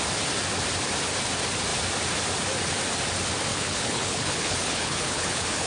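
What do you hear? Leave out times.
A waterfall rushing loudly and steadily, an even wash of noise across all pitches.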